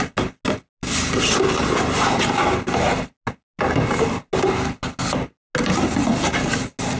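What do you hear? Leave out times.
Cardboard box being opened and handled: the flap and inner sleeve scraping and sliding against the carton in irregular rustling bursts with short gaps.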